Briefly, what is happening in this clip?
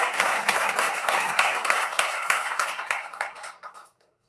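Audience applauding.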